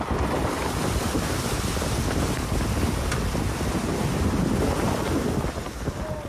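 A car wading through a stream crossing, heard from inside the cabin: water rushing and splashing against the wheels and underbody over a low rumble, easing off near the end as the car climbs out of the water.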